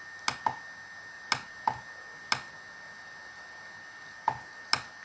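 Computer mouse clicking: about seven short, sharp clicks at irregular spacing, some close together in pairs, over a faint steady hum.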